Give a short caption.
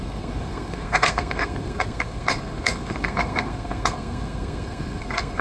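Custom magnetic Rubik's Clock being worked in a speed solve: irregular sharp clicks as its pins are pushed and its dials turned, the magnetic pins snapping to one side or the other.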